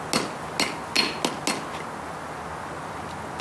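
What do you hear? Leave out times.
Hand hammer striking a glowing-hot blade of forge-welded wrought iron and 1084 high-carbon steel on a steel anvil, forging the knife to shape.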